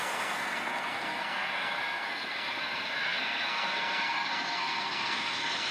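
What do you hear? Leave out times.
Airbus A310-304 jet airliner on final approach.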